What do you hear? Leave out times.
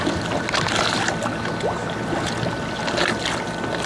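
Small sailboat under way: water splashing and lapping against the hull, with several sharp knocks from gear aboard over a steady low hum.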